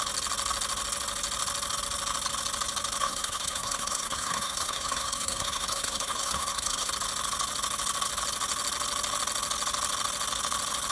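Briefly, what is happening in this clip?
Small model steam engine, a Mamod MEC1 fitted with a double-acting Mamod locomotive cylinder, running steadily in steam with a constant hiss and no change in speed.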